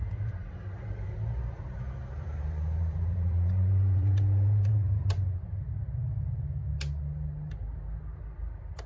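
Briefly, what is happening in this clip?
Sharp plastic clicks of a Samsung Galaxy A14's back cover snapping onto the phone's frame as it is pressed down along the edges.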